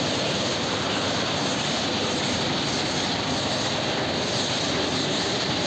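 Steady rushing background noise, with a chalkboard duster rubbing chalk off the board.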